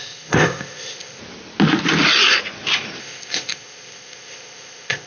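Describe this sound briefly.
Metal hand tools being handled on a steel-topped workbench: locking pliers clamping a thin strip of silicon steel.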